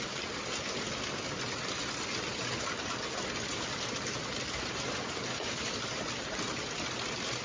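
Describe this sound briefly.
Rain and small hail falling steadily: a dense, continuous patter of small impacts, with a few sharper ticks standing out.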